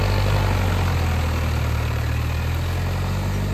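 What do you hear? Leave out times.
Mahindra 265 DI tractor's three-cylinder diesel engine running steadily while it pulls a puddler through a flooded paddy field.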